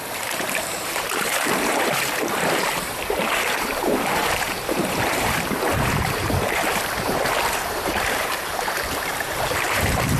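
Shallow mountain stream running over a rock bed, the water gurgling and splashing steadily in the riffles. Low rumbles of wind on the microphone come in about five and a half seconds in and again near the end.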